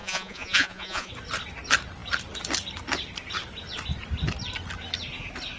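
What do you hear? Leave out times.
Chickens and small birds chirping and clucking, with many short high peeps overlapping, over a steady low hum.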